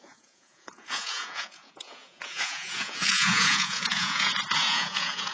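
Scraping and scuffing of a person slipping, falling and sliding on an icy driveway, louder from about three seconds in.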